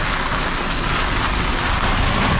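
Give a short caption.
Suzuki hatchback driving slowly over a dirt road, its tyres crackling on the grit. The sound grows louder as the car comes up close.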